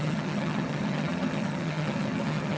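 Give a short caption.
Lampworking torch flame burning steadily with a constant rushing hiss, with a low hum underneath, while glass is heated in the flame.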